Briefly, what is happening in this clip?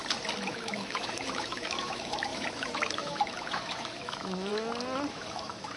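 Whirlpool foot bath of a pedicure spa chair churning water around a pair of feet, a steady bubbling and splashing.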